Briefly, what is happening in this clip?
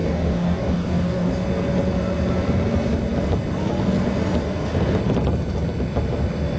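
Steady engine and road noise of a moving vehicle heard from inside the cabin, with an even engine hum holding its pitch.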